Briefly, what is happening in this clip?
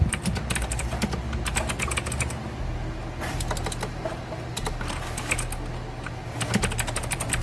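Fast, continuous typing on a Royal Kludge RK100 mechanical keyboard with Outemu switches: a dense, uneven stream of key clicks, over a steady low hum.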